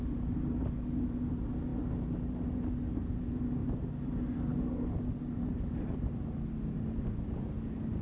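Boat's outboard motor running steadily with the boat on plane, water rushing along the hull and wind buffeting the microphone.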